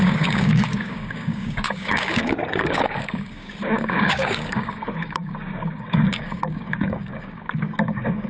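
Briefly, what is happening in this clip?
Wind buffeting the camera's microphone over water rushing and slapping against the hull of a Sabre sailing dinghy driving hard through chop.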